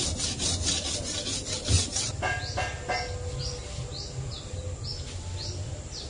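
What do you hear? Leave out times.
A machete blade is rubbed back and forth in quick, even strokes on a river-stone whetstone.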